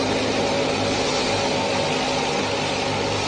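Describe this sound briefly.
Small motor of a miniature model machine running steadily with an even hum.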